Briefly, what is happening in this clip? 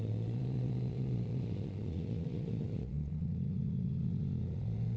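Motorcycle engine heard from the bike itself.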